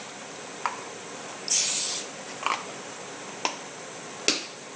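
One short aerosol spray hiss of about half a second, about two seconds in, fitting CA-glue accelerator sprayed on for a painter's-tape-and-superglue hold-down. Around it come five light clicks and knocks of small parts being handled.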